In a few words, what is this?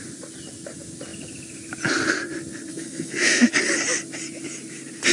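elephant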